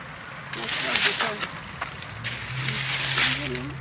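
Rustling and scraping in dry leaves, twigs and soil during a search for a detector signal, with quiet voices murmuring. A steady low hum comes in about halfway through.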